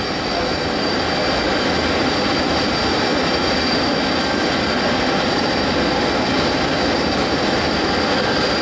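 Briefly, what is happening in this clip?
Jet engine of the Turbonator jet-powered Mini running steadily after a good start: a high whine over a steady rush.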